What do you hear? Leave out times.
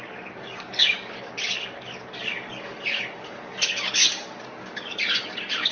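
Several male budgerigars chattering.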